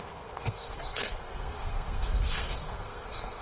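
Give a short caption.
Shovel digging into soil.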